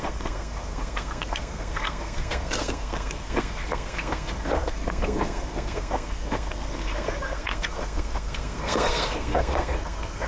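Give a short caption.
Close-miked eating by hand: chewing and lip smacks, and fingers mixing rice and chicken curry on a plate, a steady run of short wet clicks over a low hum.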